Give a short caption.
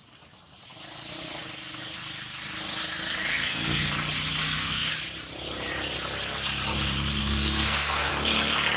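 Steady, high-pitched drone of a chorus of insects, with scattered crackles of dry leaves and a few low rumbles.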